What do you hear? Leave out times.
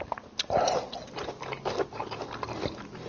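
Close-miked eating of a yellow-rinded half-moon watermelon: wet biting, crunching and chewing of the juicy red flesh, a steady run of small wet crackles with several louder bites now and then.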